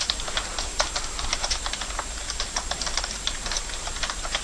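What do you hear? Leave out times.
Computer keyboard typing: quick, irregular keystroke clicks, over a steady low hum.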